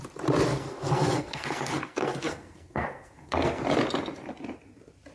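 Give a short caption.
Plastic wrapping crinkling and tearing in irregular bursts with pauses as a new vacuum cleaner is unwrapped, with a few thunks of its plastic parts being handled and set down.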